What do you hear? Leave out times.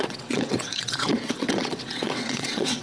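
Mouth eating sounds close to a microphone.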